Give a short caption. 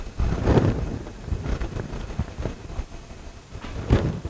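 Pastel stick rubbed and scratched across pastel paper in several short clusters of strokes, over a steady faint hiss.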